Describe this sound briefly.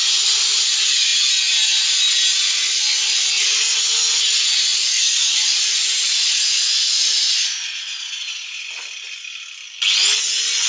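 Power tool running under load with a loud grinding hiss.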